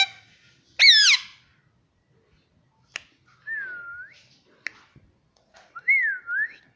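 Indian ringneck parakeet calling and whistling. A rising call ends just after the start, a sharp falling squawk comes about a second in, and later there are two single-tone whistles that dip and rise in pitch, with a few faint clicks between them.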